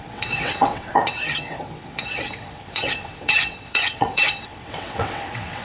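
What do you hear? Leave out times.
Knife and fork clinking and scraping on a dinner plate.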